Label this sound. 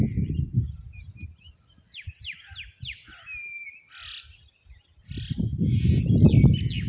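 bird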